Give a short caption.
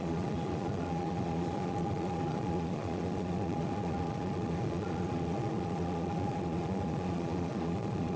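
Inside the cabin of an Embraer 195 climbing after takeoff: a steady loud rush from its GE CF34-10E turbofans and the airflow, with a constant high whine from the engine fans. It holds even with no change in pitch or level.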